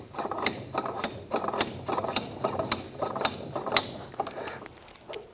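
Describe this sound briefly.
Metal snowmobile rear-suspension parts being worked by hand against the chassis.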